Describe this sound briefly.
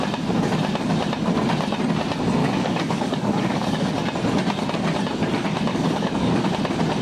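A WDM-3A Alco diesel locomotive approaches and passes at speed.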